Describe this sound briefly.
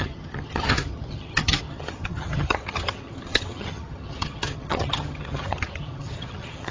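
Small plastic diamond-painting tools and their packaging being handled and set down one by one on a wooden table: scattered light clicks, taps and rustles.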